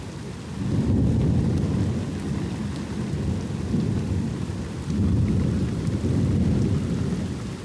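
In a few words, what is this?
thunder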